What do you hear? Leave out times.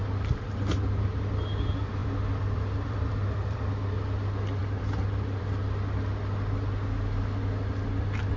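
A steady low hum in the room, with scattered faint crinkles and taps as rice and dal are mixed by hand on a foil-lined paper plate.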